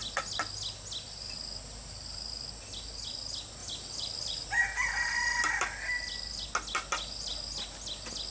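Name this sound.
rooster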